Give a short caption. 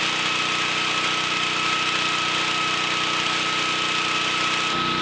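Small gasoline engine running steadily at a constant speed, with a steady high whine over its hum.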